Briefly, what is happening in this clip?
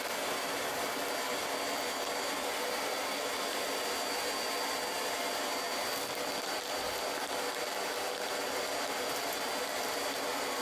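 Loud, steady whirring of a fan- or motor-driven appliance.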